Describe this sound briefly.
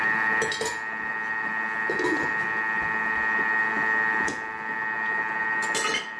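Thermomix food processor motor running at speed 4, mixing cake batter with a steady high whine. Several clinks and knocks from glass storage jars and their wooden lids being closed and set down.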